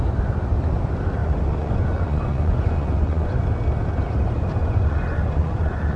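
Steady low rumble, with faint higher notes repeating about every two-thirds of a second over it.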